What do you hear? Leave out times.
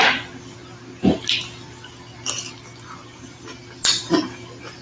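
Close-miked eating sounds: scattered wet lip smacks and mouth clicks of chewing, about eight in all.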